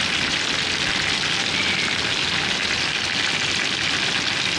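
Breaded stuffed chicken breasts frying in a pan of hot oil: a steady, dense sizzle and crackle.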